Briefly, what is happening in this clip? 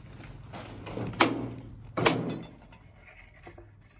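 Clay bricks knocking together as they are pulled loose from a collapsed brick wall.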